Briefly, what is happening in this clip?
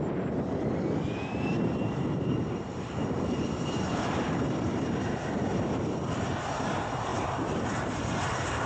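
Embraer ERJ-135's twin Rolls-Royce AE 3007 turbofan engines spooling up to takeoff power.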